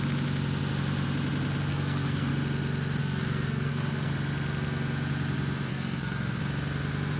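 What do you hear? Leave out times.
Car engine idling steadily, a low even hum that holds without change.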